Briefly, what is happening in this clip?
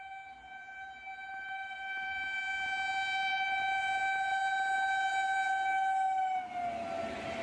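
A WAP-7 electric locomotive's horn sounds one long unbroken blast that grows louder as it approaches.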